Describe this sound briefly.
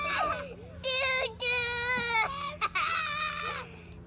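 Young children shrieking and squealing in high-pitched, drawn-out cries: one long held cry.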